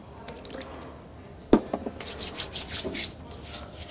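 A sharp click from a plastic lotion bottle a little before halfway, then a run of short, wet squelching and rubbing strokes as lotion is squeezed out and worked between the hands for a foot massage.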